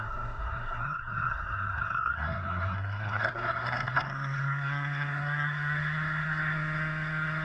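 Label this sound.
RC airplane motor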